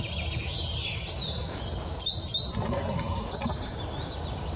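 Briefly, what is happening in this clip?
Woodland birdsong.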